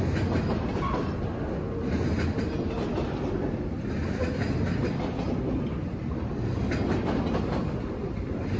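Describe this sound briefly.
Freight train cars rolling past close by: a steady, loud rumble of steel wheels on rail.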